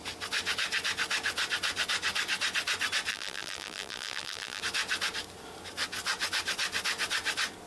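Orange peel scraped across a handheld metal grater while zesting an orange: quick, even rasping strokes, about five or six a second. There is a brief pause about five seconds in, and the strokes stop near the end.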